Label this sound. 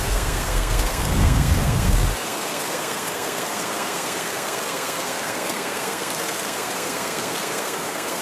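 rain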